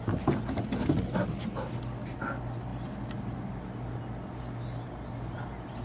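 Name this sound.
dog footsteps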